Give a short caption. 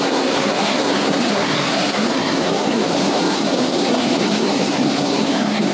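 Steady rush of ocean surf breaking against the foot of rocky sea cliffs.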